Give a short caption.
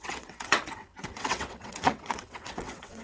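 Small scissors snipping and tugging at the ties holding a toy in its box, with cardboard packaging crackling and rustling in quick irregular clicks.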